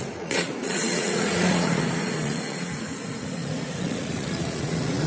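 A motor vehicle engine running steadily, a low hum with a brief drop in level just after the start.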